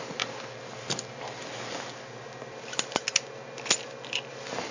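RJ45 crimping tool being squeezed onto an Ethernet cable's connector: a few short, sharp clicks, bunched together about three to four seconds in.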